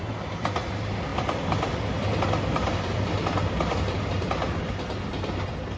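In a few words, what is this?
diesel train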